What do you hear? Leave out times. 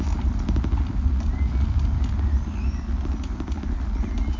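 Bicycle rolling over a brick-paved street: a steady low rumble with a quick, irregular clatter from the bumps in the bricks. Small birds chirp briefly now and then.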